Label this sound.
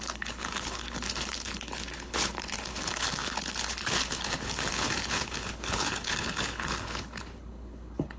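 plastic bag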